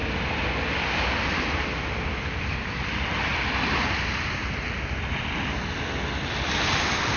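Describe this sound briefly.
Small sea waves breaking and washing on a sandy, rocky shore.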